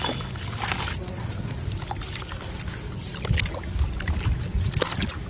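Hands crumbling gritty sand-cement chunks in a tub of water and kneading them into wet mud: steady sloshing and squelching with gritty crackles, and a few sharper splashy crunches.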